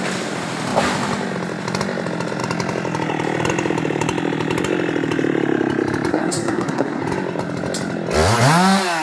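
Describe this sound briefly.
Husqvarna 390 XP two-stroke chainsaw running and being revved.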